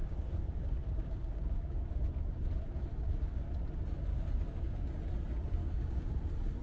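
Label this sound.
vehicle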